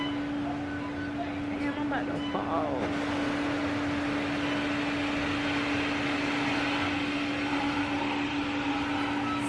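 Restaurant interior din: a steady machine hum under an even wash of background noise, with faint voices of people nearby.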